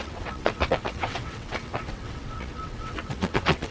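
Quilted comforter being spread and smoothed over a bed by hand: a run of soft rustles and light knocks, bunched about half a second in and again near the end.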